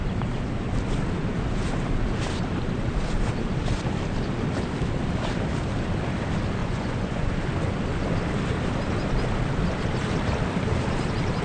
Wiese und Bach auf der Alp, wenig Wind, Wetter durchzogen mit blauem Himmel, Mond erscheint so langsam
Wiler (Lötschen), Schweiz, 8 July, 18:33